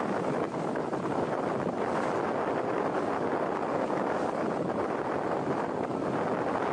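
Small motorboat under way: a steady rush of wind on the microphone mixed with the noise of the boat's motor and the water along the hull.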